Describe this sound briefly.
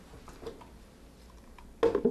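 Scattered small clicks, taps and knocks of kitchen utensils and containers being handled.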